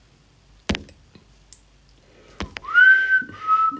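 A man whistling a short phrase through pursed lips near the end: a note that slides up and holds, then two slightly lower notes. Two sharp clicks come before it.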